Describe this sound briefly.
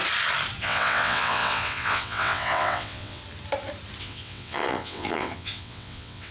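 A silicone spatula scrapes and taps in a frying pan as a thin egg sheet is turned, with a few separate knocks.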